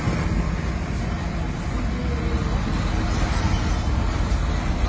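Steady low rumbling background noise with no distinct events, of the traffic-like kind.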